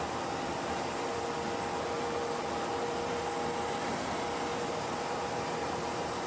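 Inside an Ikarus 256 bus at cruising speed: steady engine and road noise with a steady, high howl from the RABA rear axle's gears.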